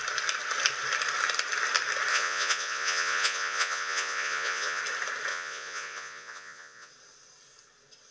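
Large audience applauding in an auditorium, a dense patter of clapping that dies away gradually over the last few seconds.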